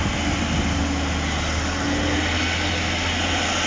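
Class 156 Super Sprinter diesel multiple unit's underfloor Cummins diesel engines running under power as the train pulls out, a steady low drone.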